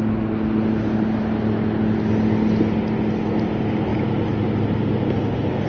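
Steady low hum of an engine running at a constant speed.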